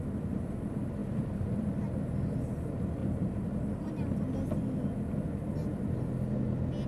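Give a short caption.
Steady low drone of a car's engine and tyre noise on the road, heard from inside the moving car.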